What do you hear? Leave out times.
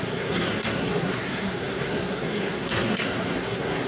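Kallfass Universa 400 automatic side-sealing shrink wrapping machine running with a steady hum.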